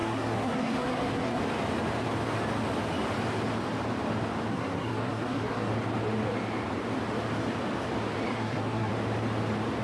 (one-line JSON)
{"title": "Engelbert-Weiß-Weg, Salzburg, Österreich - train arrive", "date": "2021-09-14 13:55:00", "latitude": "47.81", "longitude": "13.05", "altitude": "425", "timezone": "Europe/Vienna"}